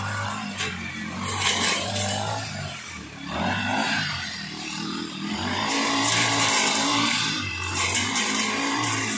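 Petrol brush cutter engine running at high speed, its pitch rising and falling as the cutting head swings through tall dry grass, with bursts of hiss from the grass being cut.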